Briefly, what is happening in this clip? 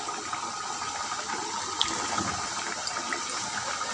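Kachoris deep-frying in hot oil in a kadhai: a steady sizzling and bubbling of the oil, with a couple of short clicks.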